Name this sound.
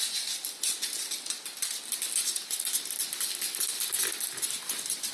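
ferret footsteps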